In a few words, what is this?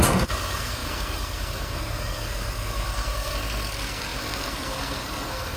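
truck engine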